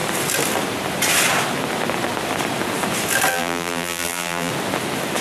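Shovels scraping and digging into wet mud and gravel, a short gritty scrape every second or two, over a steady hiss.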